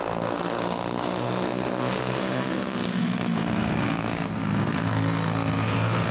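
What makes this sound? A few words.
kart engine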